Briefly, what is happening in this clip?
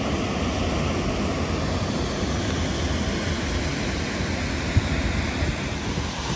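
Steady rush of river water and the dam's spillway cascade, with wind on the microphone and a few brief low bumps.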